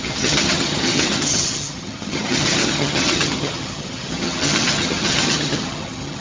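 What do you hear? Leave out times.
Freight train of autorack cars rolling past close by.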